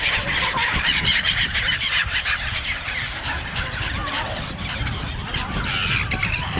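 A large flock of seagulls calling over one another in a dense, continuous clamour of short squealing calls, with a steady low rumble underneath.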